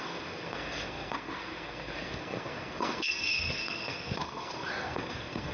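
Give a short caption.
Tennis rally on an indoor hard court.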